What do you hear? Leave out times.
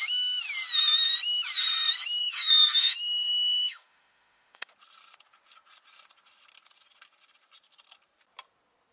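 Ryobi trim router spinning at speed and cutting an edge profile on a plywood block.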